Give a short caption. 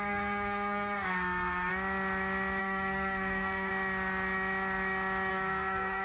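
The HobbyKing Bixler's electric brushless motor and pusher propeller, heard from the onboard camera.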